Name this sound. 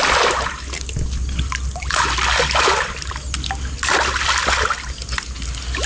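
bait splash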